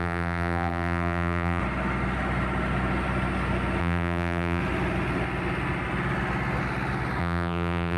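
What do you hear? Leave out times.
Wheat thresher driven by a Fiat 640 diesel tractor, running steadily under load. The engine's low steady hum sits under the dense rushing of the thresher's drum and blower as straw is fed in.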